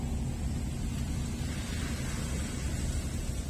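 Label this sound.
sea waves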